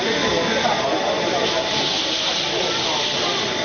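Model steam engine hissing steadily as it vents steam, with voices talking in the background.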